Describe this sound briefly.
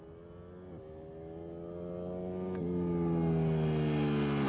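Ducati 959 Panigale's V-twin engine accelerating hard through the gears as it approaches, each upshift breaking the rising pitch.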